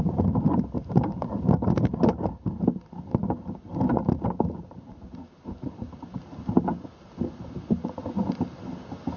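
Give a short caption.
Handling noise from a camera held up on a pole.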